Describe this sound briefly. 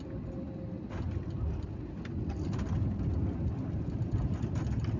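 Airliner cabin noise during a landing on a wet runway.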